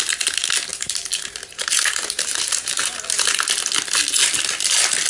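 Foil wrapper of a 2019-20 Illusions basketball card pack crinkling and crackling as it is handled and torn open by hand.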